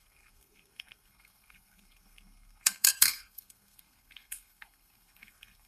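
Metal ladle clinking against a metal cooking pan while stirring a pork stew: light scrapes and ticks, then three sharp clinks a little after two and a half seconds in, as the ladle is knocked against the pan and set down.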